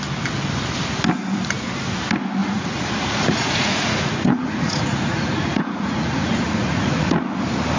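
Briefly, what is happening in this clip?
Heavy cleaver chopping raw pork ribs on a thick wooden chopping board.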